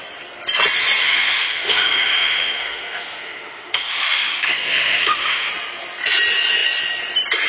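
Pitched steel horseshoes clanging on the stakes across several courts, about seven metallic strikes at irregular intervals. Each one rings out and echoes through the large indoor arena.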